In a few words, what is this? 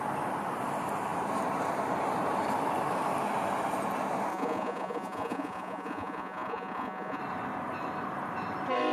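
train horn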